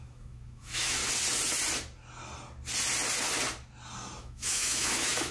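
A person blowing hard by mouth across wet pour paint on a canvas, pushing the paint outward in a Dutch pour: three long breaths of hissing air, each about a second, with short pauses between.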